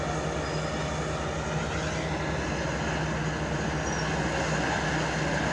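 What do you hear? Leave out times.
Caterpillar D9G bulldozer working under load as it pushes soil with its blade: the diesel engine runs steadily while high whining tones from the machine rise and fall, and the sound grows gradually louder.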